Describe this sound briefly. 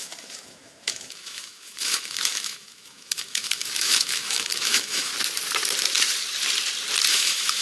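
Dry, leafless brush branches rustling, scraping and snapping as they are handled and pulled.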